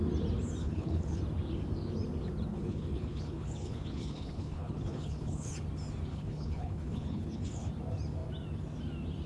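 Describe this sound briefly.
Several birds chirping and calling, many short high notes scattered throughout, over a steady low rumble of background noise.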